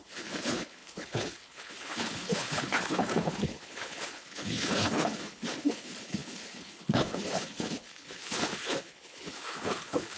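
Plastic shopping bags rustling and goods clunking as they are lifted out of a car's open boot: an uneven run of crinkles and knocks.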